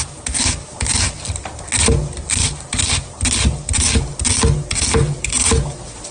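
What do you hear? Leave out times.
Pot of egg noodles at a rolling boil, bubbling steadily.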